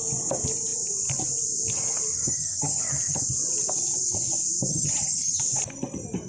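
Steady high-pitched trill of crickets that drops away sharply about five and a half seconds in, over the wet squelching and occasional clicks of a hand kneading sticky marinated chicken in a steel bowl.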